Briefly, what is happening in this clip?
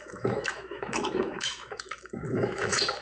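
Wet mouth sounds of eating fried chicken picked off the bone by hand: lip smacks, sucking and chewing, heard as a scattered run of short wet clicks and smacks.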